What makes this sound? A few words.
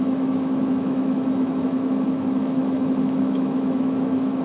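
TIG welder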